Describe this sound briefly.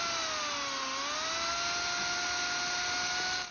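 Electric drill with a small bit drilling a pilot hole through an old hubcap-clip rivet on a steel wheel.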